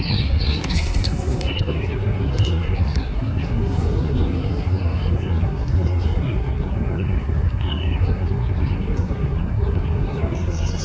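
Wind rumbling steadily on the microphone, with small birds chirping over and over.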